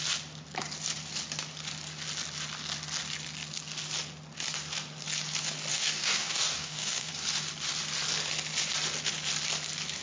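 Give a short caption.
Packaging crinkling and rustling as things are handled.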